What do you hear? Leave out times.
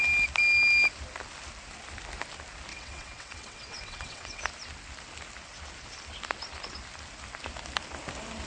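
LandXcape LX790 robotic lawn mower beeping.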